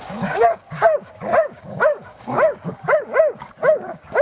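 A hunting hound barking steadily at a downed wild boar: a regular run of about nine short barks, roughly two a second, each rising and falling in pitch.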